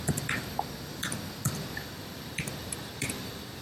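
Computer keyboard being typed on: about ten faint, separate key clicks at an uneven pace.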